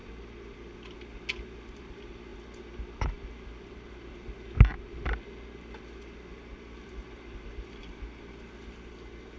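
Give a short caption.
Bobcat 418 mini excavator's engine running steadily as the machine crawls along a dirt trail, with a few sharp knocks and cracks.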